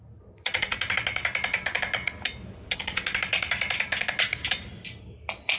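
Rapid, even clicking, about a dozen clicks a second, in two runs of about a second and a half each, followed near the end by a few separate short high ringing notes.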